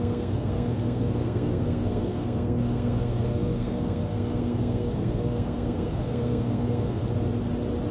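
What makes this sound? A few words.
spray gun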